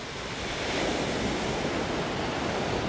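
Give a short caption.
Surf washing on a beach.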